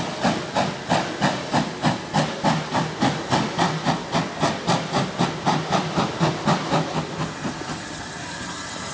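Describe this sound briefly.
LMS Ivatt 2MT 2-6-2 tank engine No.41312 pulling away with a train.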